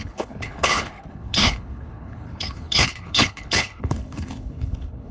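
Irregular sharp metallic clicks and clinks, about a dozen strikes, from mounting hardware and tools being handled against the aluminium solar rail.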